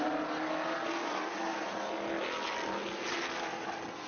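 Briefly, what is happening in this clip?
Sportsman stock car engines running at full throttle as the cars race past.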